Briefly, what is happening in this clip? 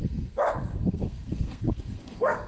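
Canaan dogs barking in short bursts during rough play, about ten barks, some in quick pairs and clusters, over a steady low rumble.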